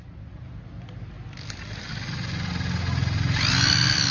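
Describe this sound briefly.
Small 100V corded electric screwdriver's motor whirring under trigger control.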